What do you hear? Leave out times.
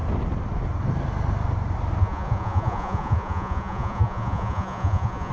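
Can-Am Spyder RS-S three-wheeler's V-twin engine running under way in city traffic.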